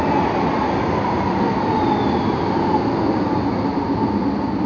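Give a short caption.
Electric tram passing close below on street tracks: the running noise of its wheels on the rails.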